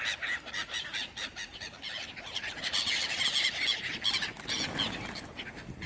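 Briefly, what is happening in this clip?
A flock of black-headed gulls calling over one another without pause, with wings flapping, as the birds crowd in to be fed.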